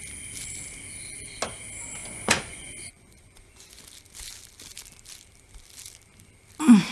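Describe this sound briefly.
Crickets chirping steadily in the night.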